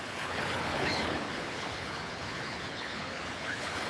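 Seawater surging and washing over intertidal rocks into a rock pool: a steady rushing of surf that swells a little about a second in. A few faint, short, high chirps sound over it.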